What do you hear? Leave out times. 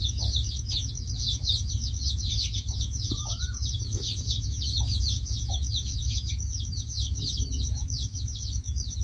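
Continuous chirping of many small birds, rapid high chirps overlapping without a break, over a low steady rumble.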